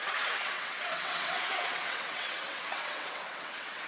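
Hockey skate blades scraping and carving on the ice, a steady hissing scrape that swells about a quarter second in and fades over the last couple of seconds.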